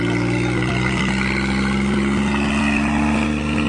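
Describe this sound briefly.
Mahindra 265 DI tractor's three-cylinder diesel engine running under load as it pulls a disc harrow through the soil.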